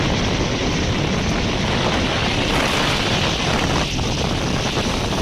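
Strong wind buffeting the microphone over storm waves breaking and washing up a shingle beach, a loud, steady rumble throughout.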